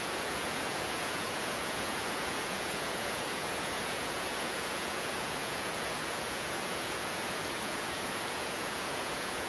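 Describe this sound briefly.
Heavy rain falling steadily, an even unbroken hiss with no thunder.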